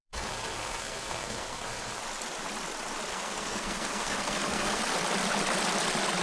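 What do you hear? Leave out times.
Small woodland cascade: a steady rush of water tumbling over rocks in a stream.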